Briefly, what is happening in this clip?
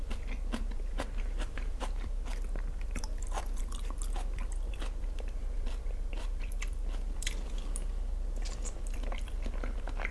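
Close-miked mukbang eating sounds: a person chewing and biting food.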